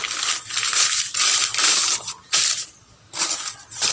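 Newspaper rustling and crinkling in irregular bursts as sheets are spread and pressed flat to line the bottom of a plastic basket, with a short lull about three seconds in.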